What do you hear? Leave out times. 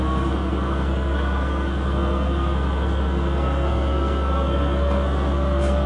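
KiHa 120 diesel railcar's engine and transmission working as the train picks up speed.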